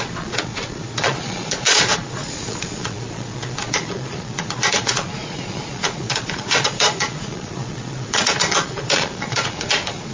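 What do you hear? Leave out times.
Irregular small clicks and metallic taps from hands working a metal expansion-slot bracket in an open desktop PC case, over a steady low hum.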